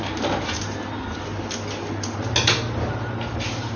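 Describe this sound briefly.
Light knocks, clicks and rustles as paper pattern pieces and a pair of scissors are handled and set down on a table.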